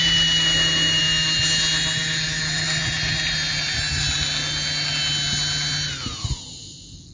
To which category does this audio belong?
Sound effects > Objects / House appliances